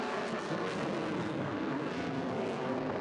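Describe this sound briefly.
Loud jet noise from a Eurofighter Typhoon's twin Eurojet EJ200 turbofans, with a sweeping, phasing whoosh as the jet passes and turns.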